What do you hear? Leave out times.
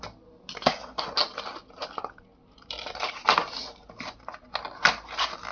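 Snap-off utility knife cutting the seal of a small cardboard box.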